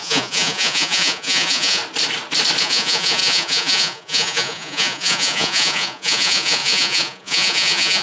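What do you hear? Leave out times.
Olympia Reporter electric typewriter being typed on: a loud racket of rapid key strikes in runs, with a steady hum underneath.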